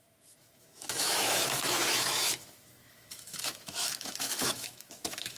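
Cardboard shipping box being opened: a loud scraping rip of tape and cardboard about a second in, lasting about a second and a half, then several short knocks and taps as board books are handled and set down on a wooden table.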